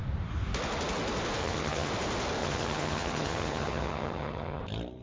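Car engine and exhaust at full throttle, echoing in a road tunnel, with a rapid rattling crackle like machine-gun fire. It drops briefly near the end, then the revs climb again.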